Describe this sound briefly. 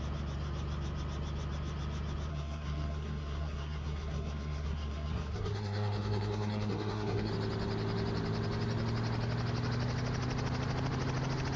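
Tour helicopter running close by, its turbine and rotor a steady drone.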